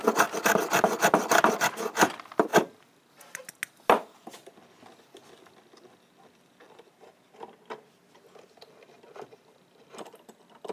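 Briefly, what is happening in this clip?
Hand plane shaving down a block of wood in quick, repeated strokes.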